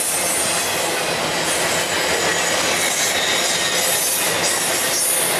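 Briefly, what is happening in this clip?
Double-stack intermodal freight train's well cars rolling past close by: steady noise of steel wheels on rail, with a thin, high wheel squeal running under it.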